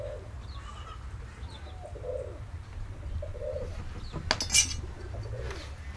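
A dove cooing, soft low coos repeated every second or so. Near the end comes a brief sharp clatter of a steel rule being picked up.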